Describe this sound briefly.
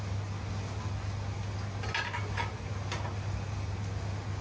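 Steady low hum of a kitchen extractor hood and range running.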